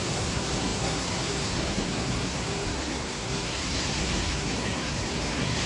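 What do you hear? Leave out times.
Steady rushing noise, heaviest in the bass.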